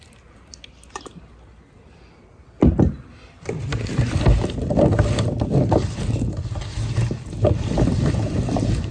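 Hands tossing and mixing oiled, spiced potato cubes in a metal baking tray: a continuous clatter and rustle of potato pieces that starts about three and a half seconds in. Just before it, a single sharp knock about two and a half seconds in.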